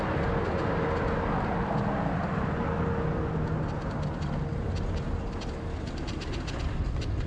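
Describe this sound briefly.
Wind rushing over a bicycle-mounted camera's microphone while riding, mixed with steady road and traffic noise.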